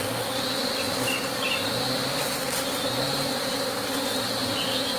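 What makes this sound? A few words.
bees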